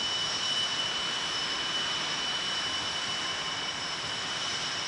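F/A-18 Hornet jet engines running at idle on the ramp: a loud, steady whine with piercing high tones over a broad roar.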